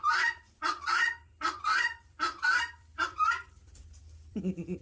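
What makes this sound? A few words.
guineafowl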